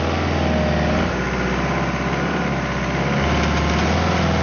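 Pickup truck engine running as the truck drives over rough ground, its note rising and falling a little.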